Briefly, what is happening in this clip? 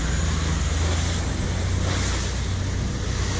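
Bangkok river taxi boat under way: its engine runs with a loud low drone while water rushes and splashes along the hull and wind buffets the microphone.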